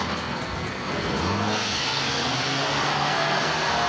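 Old Audi saloon's engine revving up as the car pulls away. A loud hiss of tyres on the wet road joins it about two seconds in.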